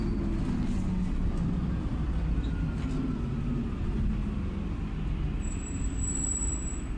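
Inside a LiAZ 5292.67 city bus under way: its YaMZ-53624 compressed-natural-gas engine drones low beneath steady road rumble, the engine note drifting slowly in pitch.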